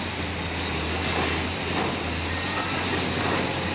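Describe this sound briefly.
Komatsu PC210 hydraulic excavator's diesel engine running steadily under work.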